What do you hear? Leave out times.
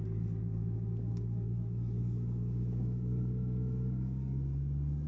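Nissan Silvia PS13's turbocharged SR20DET four-cylinder, heard from inside the cabin. It runs at a steady cruising drone.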